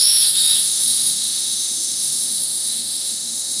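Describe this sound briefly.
Butane hissing from a refill can's nozzle pressed into the filler valve of a Zaima tall butane lighter as the tank is filled.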